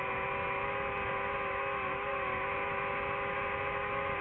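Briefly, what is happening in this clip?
DJI FPV quadcopter's motors and propellers whining steadily as it cruises, several close tones at once, the pitch shifting slightly with the throttle.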